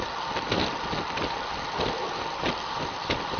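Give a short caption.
Riding noise from road bicycles rolling along an asphalt road, heard from a camera on a moving bike: a steady rush of tyres and air with a constant hum, peppered with frequent small knocks from bumps in the road.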